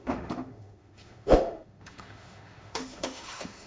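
Chicken pieces and potatoes dropped by hand into a kadai of thick masala: a series of short wet plops and knocks, the loudest about one and a half seconds in.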